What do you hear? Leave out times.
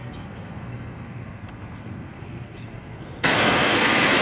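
Widebody jet airliner engines. The first part is a departing twinjet's fading rumble.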